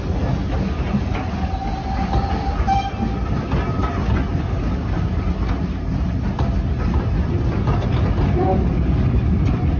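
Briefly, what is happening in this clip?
A steam locomotive pulls away with a train.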